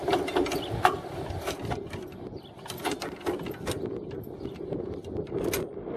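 Metal clicks and scrapes of a steel sickle-bar guard bar being worked into the cutter head of an Enorossi sickle bar mower, with a dozen or so sharp clicks scattered through, over a steady low hum.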